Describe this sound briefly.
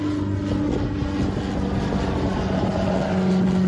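Single-engine propeller light aircraft flying past overhead.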